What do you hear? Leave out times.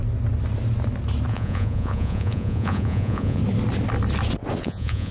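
Steady low rumble of a chairlift carriage riding along its cable.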